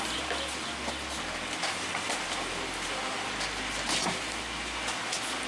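Steady rumble and hiss of a small fishing boat out on open sea, with a few sharp knocks and clicks on board, the loudest about two and four seconds in.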